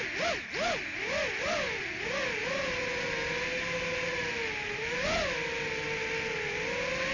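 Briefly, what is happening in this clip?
FPV quadcopter's brushless motors and propellers whining, the pitch jumping up and down with quick throttle punches.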